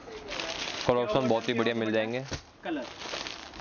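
Clear plastic packaging on folded suits crinkling as the packs are handled and laid down, in two stretches about three seconds apart.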